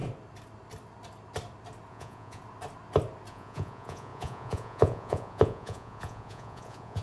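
Kitchen knife repeatedly stabbing into a whole raw chicken on a wooden cutting board: an irregular series of sharp knocks, a few of them much louder than the rest.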